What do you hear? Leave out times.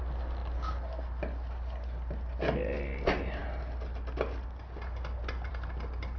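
Irregular light clicks, taps and knocks of aluminium ROV housing parts and wires being handled on a workbench, over a steady low hum.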